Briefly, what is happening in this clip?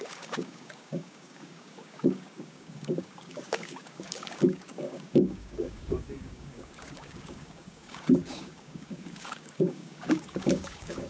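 Small waves slapping against the hull of a small fishing boat, with many irregular knocks.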